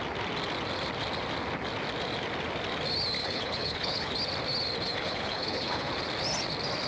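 Car driving on an asphalt road: steady road and tyre noise. A faint, high, wavering whine joins about halfway through.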